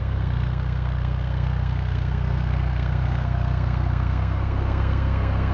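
Massey Ferguson 135 tractor engine running steadily while pulling against a line of tractors chained behind it, which barely move. The engine note changes abruptly just before the end.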